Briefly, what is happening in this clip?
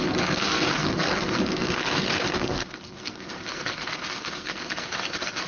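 Thin clear plastic bag crinkling and rustling as the agar powder and granulated sugar inside are shaken and kneaded together, the dry mix for a jelly.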